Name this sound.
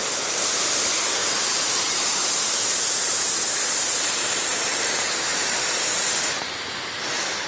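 waterfall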